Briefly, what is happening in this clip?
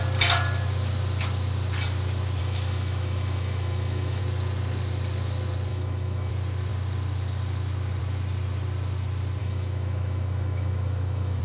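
Vermeer BC200 wood chipper running steadily on its 56 hp Kubota petrol engine.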